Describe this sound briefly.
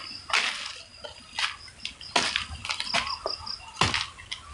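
Hoe blade chopping into soil and dry palm fronds.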